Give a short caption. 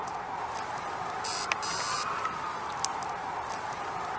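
A siren wailing.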